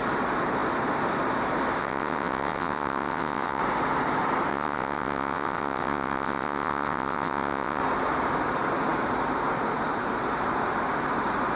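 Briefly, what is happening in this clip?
Steady road-traffic noise: an even rush of vehicle sound with no distinct events and no train passing.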